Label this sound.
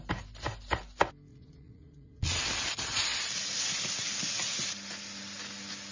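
chopping and frying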